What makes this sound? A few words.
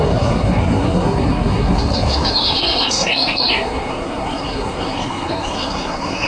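songbird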